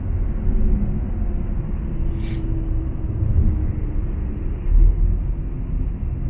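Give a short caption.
Steady drone of a semi-truck's engine and road noise heard from inside the cab while cruising on a motorway.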